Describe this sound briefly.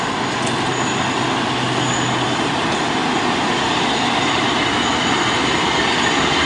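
Approaching LNER A4 Pacific steam locomotive 60019 'Bittern' heard from a distance: a steady rush of train noise that grows slowly louder.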